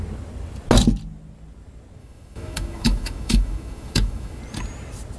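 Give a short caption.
LEGO plastic pieces clicking and tapping as they are handled.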